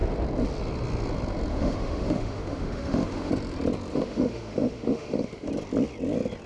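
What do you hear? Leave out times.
Dirt bike engine on the move, revving up through the gears in repeated rising sweeps over a constant low rumble.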